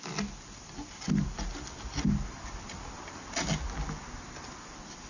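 Thin plywood panel handled on a workbench: several knocks and scrapes as it is shifted and set down, with screws clicking against it, the loudest knocks about a second and a half and two seconds in.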